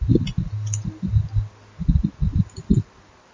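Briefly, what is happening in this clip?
Computer keyboard and mouse being worked: irregular low thuds with faint sharp clicks over them, coming in quick clusters with short gaps.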